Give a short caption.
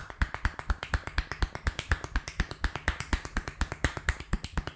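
Rapid rhythmic hand strikes of a percussive head massage.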